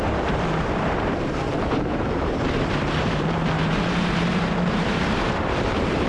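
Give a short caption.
Yamaha YXZ1000R side-by-side running hard on a dirt track, its engine note rising and falling as it speeds up and slows.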